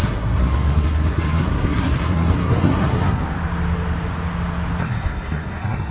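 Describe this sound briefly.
The West Branch Delaware River running high and fast, a rushing water sound with wind on the microphone.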